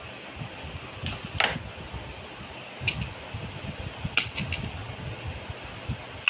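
Long-nose pliers squeezing a plastic nipple-drinker saddle clamp onto a PVC pipe, giving a handful of sharp clicks at irregular intervals, over a steady fan-like whir.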